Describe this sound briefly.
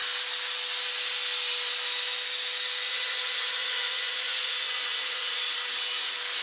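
Electric drill wet-sanding a plastic headlight lens with a disc on its backing pad.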